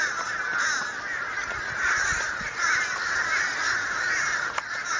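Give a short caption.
A large flock of crows cawing all at once, a dense, unbroken chorus of overlapping caws: the alarm racket of crows mobbing a bald eagle.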